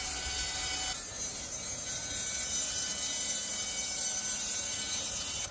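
Woodland Mills HM130MAX portable band sawmill running and sawing spruce/fir lumber: its engine and band blade make a steady machine noise. The sound steps down a little about half a second in and again just before the end.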